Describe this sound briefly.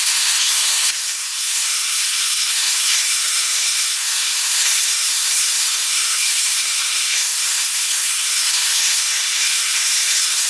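Water spraying from a handheld garden-hose nozzle onto an emulsion-coated screen-printing screen, wetting the stencil so it softens before washout.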